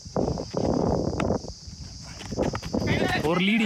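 A single sharp crack of a cricket bat hitting a weighted tennis ball about one and a half seconds in, followed near the end by loud excited shouting. A steady high insect buzz runs underneath.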